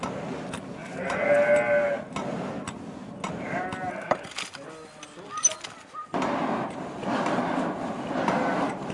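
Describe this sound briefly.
Livestock bleating several times, each a short wavering call.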